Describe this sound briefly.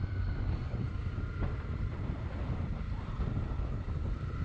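Motorcycle engine running while riding, its pitch shifting as the speed changes, over a steady rush of wind and road noise.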